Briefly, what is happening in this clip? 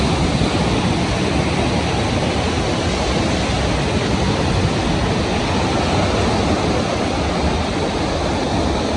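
Steady outdoor rushing noise of wind and surf.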